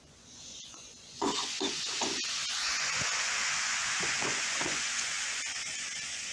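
Baking-soda water poured into citric-acid water fizzing hard as carbon dioxide foam rises in the glass: a steady hiss of popping bubbles, starting with a few light taps about a second in and gradually dying down.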